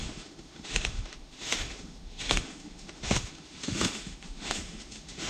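Footsteps through dry fallen leaf litter at a steady walking pace, about one step every three-quarters of a second, each step a short rustle of leaves.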